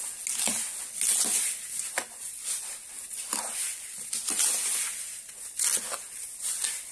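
Spoon stirring whole raspberries and sugar in a plastic bowl: irregular scraping and clicking strokes, about one or two a second.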